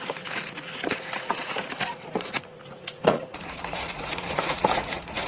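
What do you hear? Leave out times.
Crinkling and rustling of plastic-wrapped snack packs being handled and set down on a desk, with scattered sharp taps and knocks.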